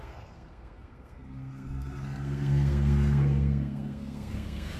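Songtaew's engine running at a steady pitch, heard from the open rear passenger area; it comes up about one and a half seconds in and is loudest around the middle.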